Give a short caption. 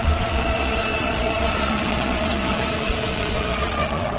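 Radio-controlled catamaran running across a pond, its motor a steady multi-tone whine over a hiss of spray.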